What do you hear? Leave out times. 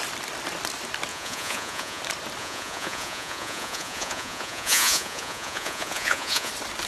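Abaca leaf sheaths being tuxied by hand.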